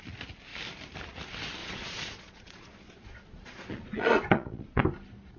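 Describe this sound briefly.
Plastic packaging bag crinkling and rustling as a laptop stand is pulled out of it, broken by sharp clicks and knocks of handling.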